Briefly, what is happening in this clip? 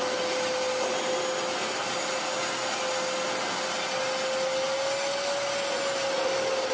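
Magnetic-base drill cutting holes in a steel plate: a steady motor whine with a slight waver over the hiss of the cutter in the metal.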